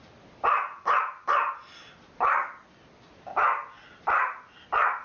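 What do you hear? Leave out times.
Yorkshire terrier barking over and over: short, sharp barks in quick runs of two to five.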